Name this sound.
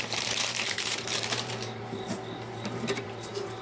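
plastic film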